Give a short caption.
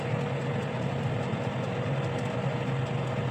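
Halogen convection oven running.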